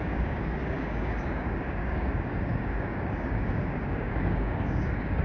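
Steady outdoor background noise: an even hiss with a low, unsteady rumble underneath and no distinct events.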